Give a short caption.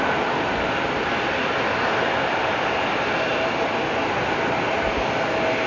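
Embraer E170 regional jet taxiing, its two GE CF34 turbofan engines at taxi power: a steady rush with a held whine over it and no change in pitch.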